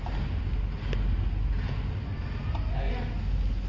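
A steady low rumble with a few faint light clicks and rustles as cables are handled inside an open desktop computer case.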